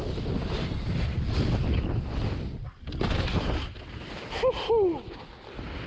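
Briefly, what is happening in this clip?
Wind buffeting the microphone over the hiss of a kiteboard planing across choppy water.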